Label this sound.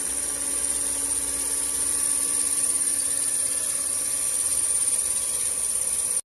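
hum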